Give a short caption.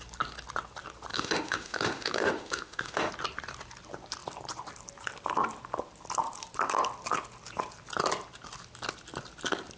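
A dog chewing and crunching pork bones, with irregular wet crunches of bone between its teeth and a few sharp cracks standing out.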